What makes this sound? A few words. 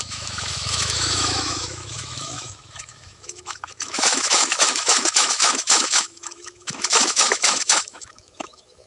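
water splashing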